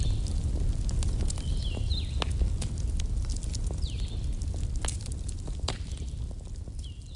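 Wood fire crackling: irregular sharp pops and snaps over a low rumble of burning, with one louder pop about five and a half seconds in, fading out near the end.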